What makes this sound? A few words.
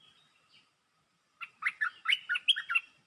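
bulbul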